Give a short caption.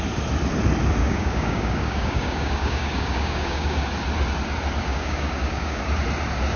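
Passenger ferry underway: a steady low engine rumble under the rushing hiss of the churned-up wake.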